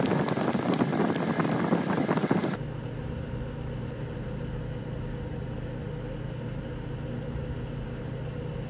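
Copper-tipped pressure flaker working the edge of a Coshocton flint point: a dense scraping with crisp ticks about four times a second, stopping suddenly about two and a half seconds in. After that a steady low mechanical hum.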